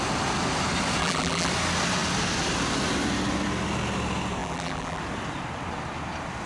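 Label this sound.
fire engine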